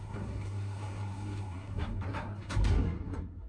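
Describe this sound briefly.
Vintage single-speed OTIS lift's sliding car doors closing over a steady low hum.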